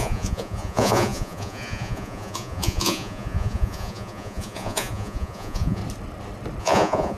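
Clicks and knocks of computer parts being handled and set down on a hard tabletop, with two louder knocks about half a second in and near the end.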